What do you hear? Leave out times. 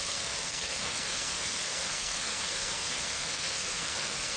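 Rebuilt Bulleid West Country class steam locomotive 34046 Braunton letting off steam.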